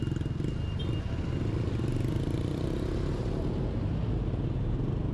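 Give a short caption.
Steady road traffic noise, motor vehicles running along the road, with a constant low rumble and no sharp events.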